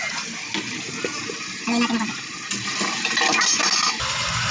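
Metal ladle stirring in a stainless steel cooking pot of chicken and chayote, with a cluster of clinks and scrapes against the pot about two and a half seconds in. A steady low rumble comes in near the end.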